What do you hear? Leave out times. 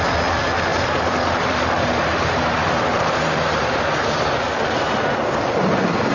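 Light turbine helicopter's rotor and engine running steadily as it sets down and sits on the ground, with a thin high whine over the noise.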